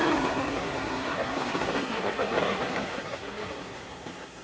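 Railway train rolling by with the clatter of its wheels, loudest at first and then fading away over several seconds.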